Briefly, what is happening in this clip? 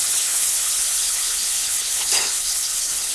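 Tomatoes and green chillies sizzling in hot oil in a metal kadai.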